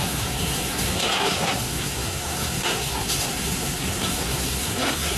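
Food sizzling on a teppanyaki griddle, with a handful of sharp clinks and scrapes over the steady sizzle.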